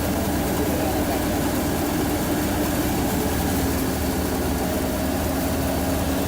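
Belt-driven grain thresher running steadily under load, a loud continuous machine drone from its drum and drive that does not change.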